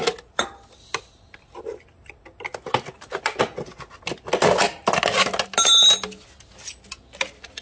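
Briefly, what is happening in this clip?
Microwave oven door being pried apart with a steel pry bar, its plastic frame and glass panel giving irregular knocks, clicks and clinks.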